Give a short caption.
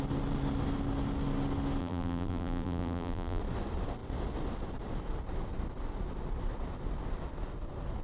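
Single-cylinder engine of a Bajaj Pulsar 135 LS running steadily at highway cruising speed, around 100 km/h, under a heavy, even rush of wind on the microphone.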